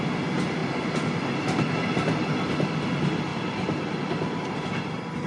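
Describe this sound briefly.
DB Class 112 electric locomotive and its double-deck coaches running past: a steady electric hum with several held tones over wheel-on-rail rumble.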